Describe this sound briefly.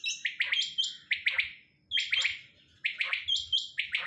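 Caged quails calling.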